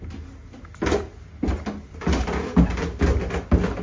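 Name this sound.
footsteps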